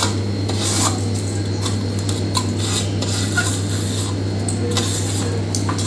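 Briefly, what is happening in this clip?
Fingers rubbing and scraping spice powder across a plastic plate.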